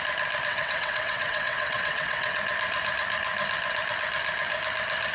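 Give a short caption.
Homemade steam engine with a syringe piston and CD flywheel running steadily, making a fast, even clatter with a steady tone running through it.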